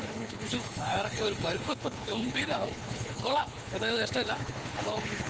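People talking close to the microphone over the steady low running of a vehicle engine idling.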